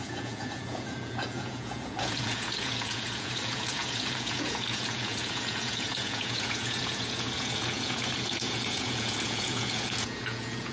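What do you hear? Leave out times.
Hot oil sizzling and crackling as battered shrimp deep-fry, in a few short clips cut together, with a steady low hum underneath.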